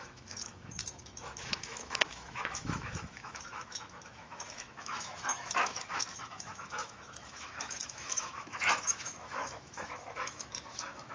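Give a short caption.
Two dogs play-fighting, a Siberian Husky and a Husky mix: many short dog vocal sounds mixed with quick scuffling clicks as they wrestle and mouth at each other.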